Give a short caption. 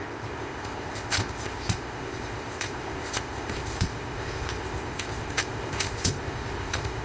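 Plastic-sleeved photocards being flicked off a stack and laid onto another pile one at a time.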